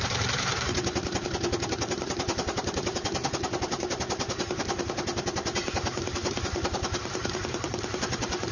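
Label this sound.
power hammer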